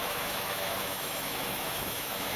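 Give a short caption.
AgustaWestland AW139 helicopter running on the ground with its rotor turning: a steady turbine whine and rush of air from its twin turboshaft engines that holds unchanged throughout.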